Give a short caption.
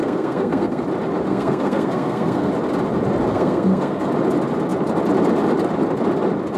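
Self-propelled pea viner harvesters running with a steady mechanical drone.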